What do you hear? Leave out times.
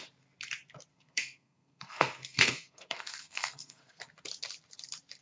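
Packaging of a hockey card box being handled and opened: irregular crinkles, clicks and rustles of cardboard and plastic.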